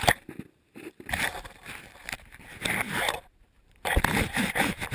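Handling noise: fingers rubbing and knocking against the recording camera or phone, in irregular scraping bursts with a few sharp clicks.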